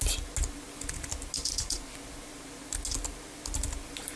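Typing on a computer keyboard: a few quick runs of keystrokes with short pauses between them.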